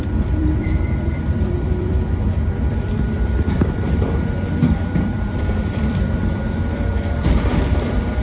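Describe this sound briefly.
JR 115-series electric train running, heard from inside the passenger car: a heavy steady rumble of wheels and running gear, with a faint motor tone rising in pitch as it gathers speed.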